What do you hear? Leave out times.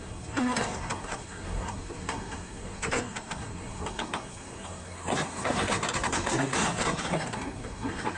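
JCB 3DX backhoe loader's diesel engine running steadily, with repeated knocks and clanks as the backhoe bucket digs and scrapes in the soil.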